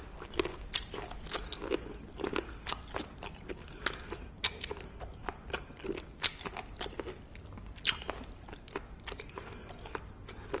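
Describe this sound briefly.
Close-up crisp crunching and chewing of pa-ganghoe, bite-sized rolls of Welsh onion, with many sharp, irregular crunches.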